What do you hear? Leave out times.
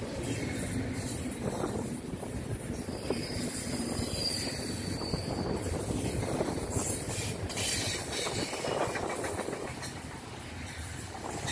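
Double-stack intermodal train's well cars rolling past at track speed.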